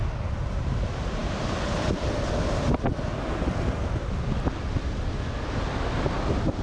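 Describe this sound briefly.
Airflow of paraglider flight buffeting the camera microphone: a steady low rumble.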